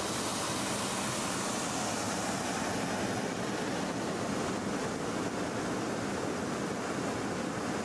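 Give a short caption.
Hot-air balloon propane burners firing in one long burn: a loud, steady roar of flame blasting up into the envelope to heat the air inside.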